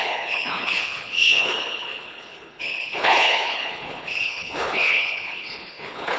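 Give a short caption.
Squash rally.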